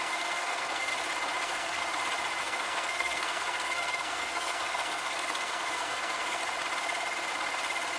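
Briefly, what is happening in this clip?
Milling cutter cutting a slot in a steel block, likely the T-slot: steady machining noise with a constant high whine from the spindle and cutter.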